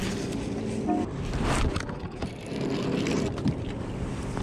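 Handling noise aboard a kayak: a few sharp knocks and clicks and the rustle of a jacket sleeve rubbing against the microphone, over a faint low hum that fades after about a second.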